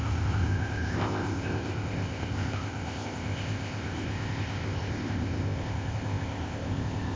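Caterpillar 390D excavator's diesel engine running with a steady low drone while the machine works, loading a dump truck.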